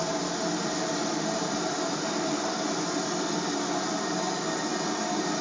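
Steady, unchanging mechanical hiss and hum from locomotives standing in an engine shed.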